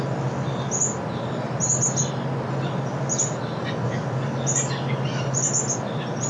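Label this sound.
bird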